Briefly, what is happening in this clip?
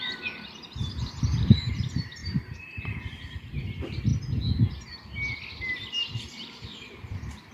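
Songbirds chirping and calling on and off.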